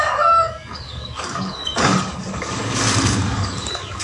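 A rooster crowing, its call ending just under a second in, followed by a few seconds of low noise and several sharp clicks near the end.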